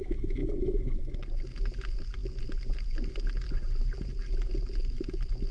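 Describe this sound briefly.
Muffled underwater sound from a phone held in shallow seawater: a steady low rumble and gurgling with many scattered clicks and knocks, and a thin steady high tone.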